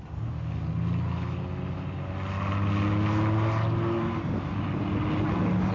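Lamborghini Gallardo's V10 engine accelerating hard past the camera, its note climbing steadily and changing pitch about three and a half seconds in.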